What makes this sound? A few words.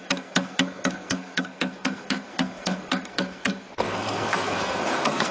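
bamboo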